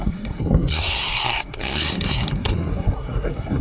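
Wind and choppy water around a small boat, a steady low rumble with wind on the microphone, broken by two short high hissing bursts about one and two seconds in.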